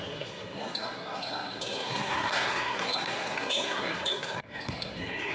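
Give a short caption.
Live gym sound of a basketball game: indistinct voices of players and spectators calling out, with the basketball bouncing on the hardwood floor.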